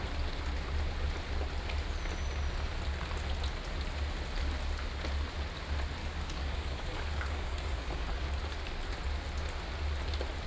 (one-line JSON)
{"title": "富陽自然生態公園, Taipei City - Rain", "date": "2015-07-04 18:10:00", "description": "in the Park, Rain, In abandoned military tunnel, Thunder", "latitude": "25.02", "longitude": "121.56", "altitude": "24", "timezone": "Asia/Taipei"}